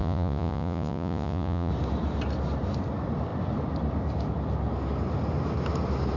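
Tank cars of a slow-moving freight train rolling along the track: a steady low rumble with a few faint clicks.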